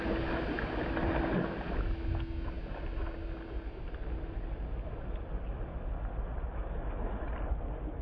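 Wind buffeting the microphone over open water, a steady low rumble.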